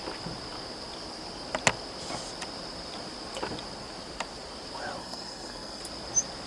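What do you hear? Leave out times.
Evening insect chorus: one steady, high, unbroken drone. Scattered faint sharp clicks and snaps sound over it.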